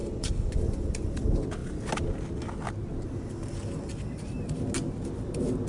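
Scattered light clicks and scrapes as wet lime-and-horsehair mortar is packed and shaped along the underside of an old timber beam, over a steady low rumble.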